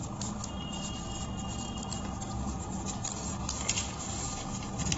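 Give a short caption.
Origami paper rustling and crinkling under the fingers as it is folded and its creases pressed, many small scratchy crackles over a faint steady hum.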